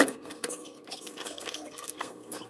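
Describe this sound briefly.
Irregular clatter and light knocks of steamed crabs being handled, their hard shells and legs knocking against each other and a metal steamer basket, over a faint steady hum.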